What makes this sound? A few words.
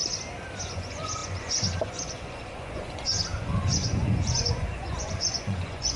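animal calls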